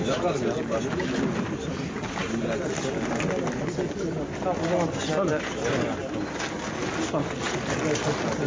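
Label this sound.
crowd chatter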